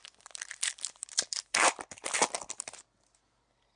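A trading-card pack's foil wrapper being torn open and crinkled by hand: a quick, dense run of crackling rips that stops about three seconds in, followed by only a few faint ticks.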